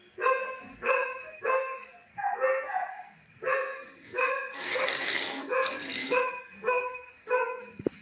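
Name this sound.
dog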